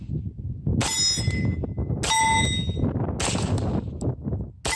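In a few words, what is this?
pistol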